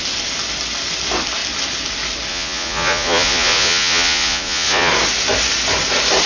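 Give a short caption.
Fried rice sizzling steadily in a wok over a gas flame.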